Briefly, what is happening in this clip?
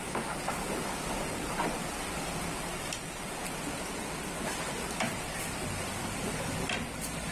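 Rain falling steadily.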